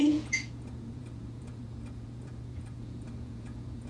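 A clock ticking faintly and steadily in a quiet room over a low, even hum. It follows a short, sharp voice sound right at the start.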